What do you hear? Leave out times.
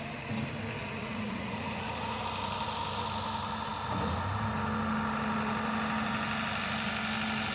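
Heavy diesel engine of a concrete boom pump truck running steadily under load.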